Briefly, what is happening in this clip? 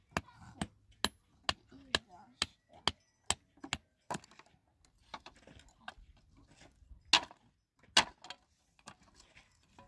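Hammer blows on wooden pallet boards.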